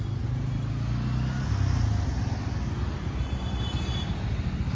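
Bajaj Pulsar N160's single-cylinder engine running under way, with wind and road noise. The engine note rises briefly about two seconds in, then settles back.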